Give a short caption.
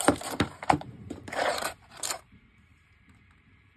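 Handling noises in irregular loud bursts with quiet gaps: scrapes, clatters and clicks as a soaked netbook is lifted out of the water and set down.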